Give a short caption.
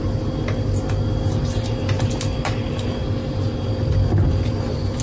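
Metal spoon and silicone spatula clicking and scraping against a nonstick frying pan while stirring a thick, sugary sweet fish sauce, over a low steady hum.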